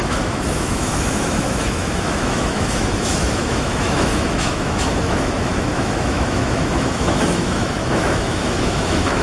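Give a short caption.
New York City Subway trains running on curving elevated track.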